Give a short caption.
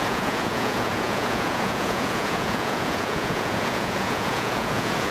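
Steady rushing whitewater of a standing river wave, churning continuously, with wind on the microphone.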